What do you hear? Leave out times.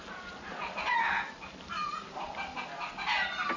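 Chickens clucking.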